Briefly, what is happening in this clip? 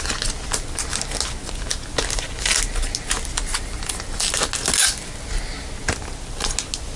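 Plastic card holders and packaging handled on a table: a run of small clicks and crinkly rustles.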